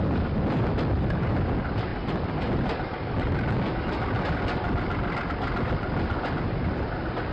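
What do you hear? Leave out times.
Heritage railway carriage running along the line, heard from an open window: a loud, steady rush of wind and running noise from the moving train.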